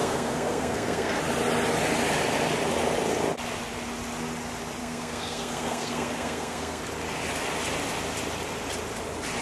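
Coast Guard helicopter's steady engine and rotor drone as it lifts off and climbs away across the water, mixed with wind on the microphone and lapping waves.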